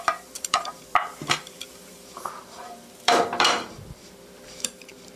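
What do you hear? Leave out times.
Wooden spoon and wooden chopsticks knocking and scraping against a pan and a ceramic plate while stir-fried onions are served.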